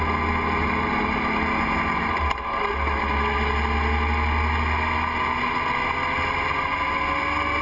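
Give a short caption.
Motorcycle engine and wind rumble heard from on board while riding.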